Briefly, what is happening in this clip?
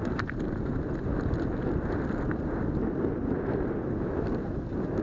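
Mountain bike rolling fast down a dirt trail: tyres on dirt and the bike rattling.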